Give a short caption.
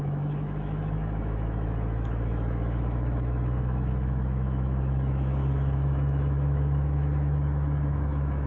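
Car engine heard from inside the cabin while driving.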